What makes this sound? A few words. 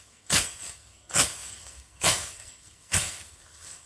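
hand tool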